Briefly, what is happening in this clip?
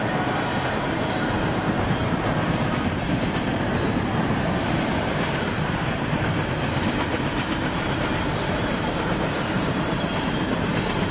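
A long freight train of coal cars passing at speed: a loud, steady rumble of steel wheels rolling on the rails.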